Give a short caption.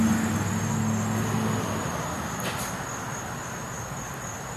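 Steady high-pitched insect trill.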